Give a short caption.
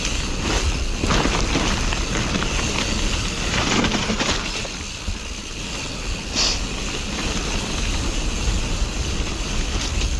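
Nukeproof Mega enduro mountain bike descending a dirt trail: tyres rolling and skidding over dirt and roots, the bike rattling with frequent knocks over bumps, under a steady rush of wind on the microphone.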